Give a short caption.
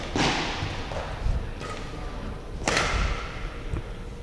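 Badminton rackets striking a shuttlecock in a rally, beginning with the serve.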